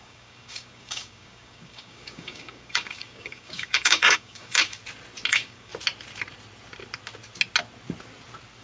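Small metal enamel pin and plastic figures clicking and tapping on a glass shelf as they are set down and shifted: a scatter of light, sharp clicks, thickest around the middle and thinning out near the end.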